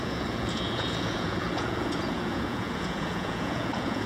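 Steady low rumble of vehicle noise, with a few faint ticks.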